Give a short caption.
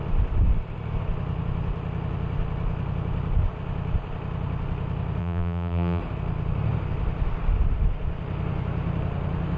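Motorcycle engine idling steadily while stopped.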